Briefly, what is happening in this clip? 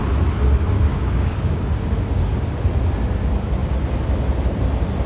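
Steady road-traffic rumble mixed with a Siemens C651 train pulling away along the elevated track.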